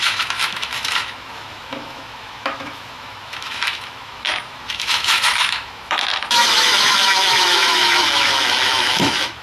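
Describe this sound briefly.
Cordless drill driving pocket-hole screws into plywood: a few short trigger pulls.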